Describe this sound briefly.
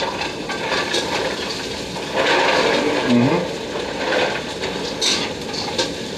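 Crinkling of a clear plastic bag as dried anchovies are tipped out of it into an aluminium wok, with scattered clicks and scrapes of a metal spatula stirring them in the pan.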